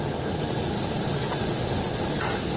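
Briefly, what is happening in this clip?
Grated carrots sizzling in olive oil in a nonstick frying pan while a silicone spatula stirs them, with occasional light taps and scrapes against the pan.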